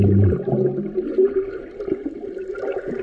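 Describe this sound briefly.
Sea water gurgling and sloshing close to the microphone.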